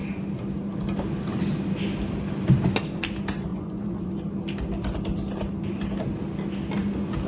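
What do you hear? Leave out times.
Scattered sharp clicks and taps, a few in quick clusters, over a steady low hum.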